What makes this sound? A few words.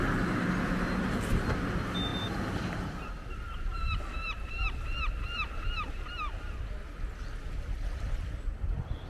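bird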